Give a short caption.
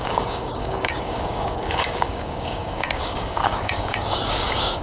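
Footsteps crunching and crackling through dry fallen leaves, as irregular sharp clicks and scrapes.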